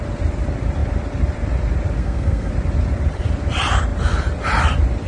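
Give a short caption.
Steady low rumble of vehicle noise.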